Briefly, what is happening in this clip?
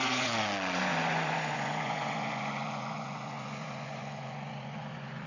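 Yamaha Phazer snowmobile engine and propeller of a Kolb Firestar ultralight running hard as the plane goes past on a grass strip, its pitch dropping each time it passes.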